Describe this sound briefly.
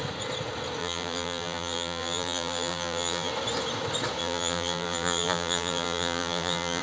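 Caterpillar 623-series elevating (paddle) scrapers loading dirt: the diesel runs steadily under load with a continuous high squeal and whine.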